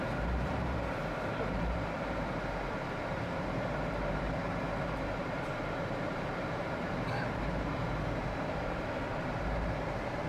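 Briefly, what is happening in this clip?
Vehicle engine running and road noise heard from inside the cabin while it drives slowly on a rough road, with an uneven low rumble.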